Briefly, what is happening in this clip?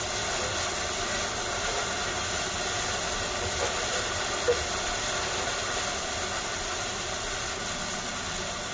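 Steady hiss of live steam from a standing Great Western 'Castle' class 4-6-0 steam locomotive.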